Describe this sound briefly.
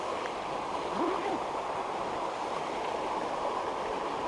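Shallow stream running over stones, a steady rush of water.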